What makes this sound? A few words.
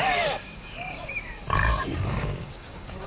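pig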